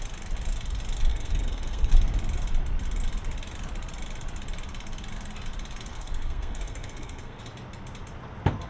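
Outboard motor of a passing center-console boat running at low speed: a fast rattling tick over a low rumble that swells about one and a half seconds in and eases off near the end. A single sharp click near the end.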